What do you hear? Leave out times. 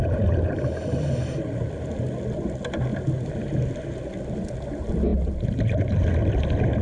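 Muffled underwater ambience heard through a dive camera's housing: a steady low rumble, with the hiss and gurgle of a scuba regulator's exhaled bubbles breaking in several times.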